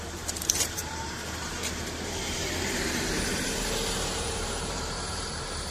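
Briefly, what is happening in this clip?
Road traffic.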